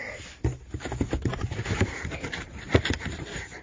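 Plastic-wrapped cord and cardboard packaging being handled: a run of crinkling and rustling with small clicks and scrapes.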